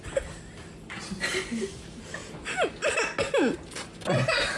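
A girl laughing in short, quick bursts that fall in pitch, starting about three seconds in, with a second short burst near the end; before that it is fairly quiet.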